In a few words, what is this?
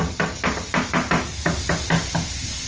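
wooden spoon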